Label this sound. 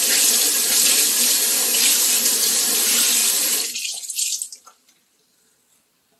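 water tap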